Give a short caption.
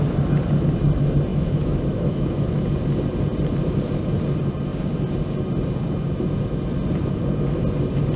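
Wind gusts buffeting the microphone while a snowplow truck approaches and passes close.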